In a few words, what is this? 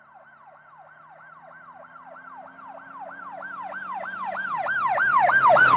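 siren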